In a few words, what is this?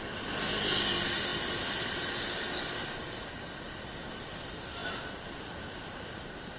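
tyres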